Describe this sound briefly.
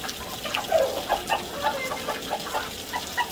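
Flock of ducks quacking and chattering in short, repeated calls.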